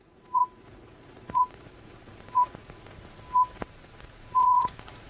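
Film countdown leader beeps: a steady tone near 1 kHz sounds four short times about a second apart, then once longer near the end. Underneath there is a faint hiss that slowly grows, with a few sharp clicks.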